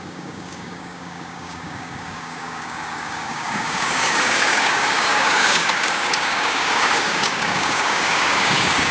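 A bunch of racing road bicycles sweeping past close by: the hiss of tyres on tarmac and the whirr of chains and freewheels, swelling about three and a half seconds in.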